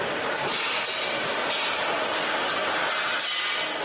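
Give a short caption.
Busy metal workshop din: a loud, steady mix of tool noise and metal work on steel tubing, with no one speaking over it.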